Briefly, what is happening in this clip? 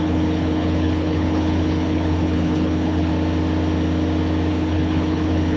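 Kubota BX23S subcompact tractor's three-cylinder diesel engine running steadily while its backhoe boom is worked.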